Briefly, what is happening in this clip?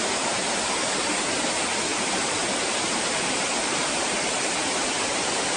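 Fast glacial meltwater river rushing and churning over boulders: a loud, steady rush of water with no let-up.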